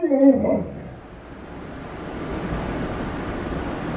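Alaskan malamute giving a short, pitched vocal call that wavers and then falls away, ending about a second in; after that only low room noise.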